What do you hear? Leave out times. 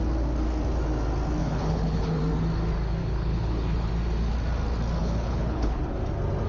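UTB Universal U650 tractor's four-cylinder diesel engine running steadily under load while ploughing, heard from inside the cab.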